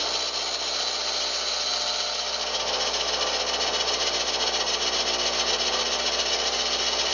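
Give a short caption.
Bench grinder running steadily with a motor hum, as a steel twist drill's point is sharpened on the wheel.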